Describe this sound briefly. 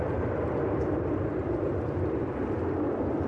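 Jet airliner engines.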